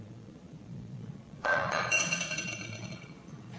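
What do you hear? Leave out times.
A cup of water poured into the Instant Pot's stainless steel inner pot.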